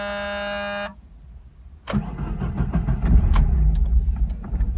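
A dashboard warning buzzer drones steadily and cuts off about a second in. About a second later the fuel-injected twin-cam four-cylinder engine of a 1986 Alfa Romeo Spider fires from a cold start and runs on its own, with no throttle.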